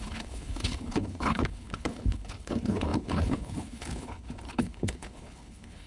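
Hands handling a thin antenna cable against the carpeted trunk trim and seat back: irregular light taps, clicks and rustles.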